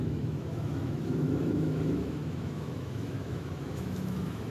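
Steady low motor rumble with a wavering hum, no sharp knocks.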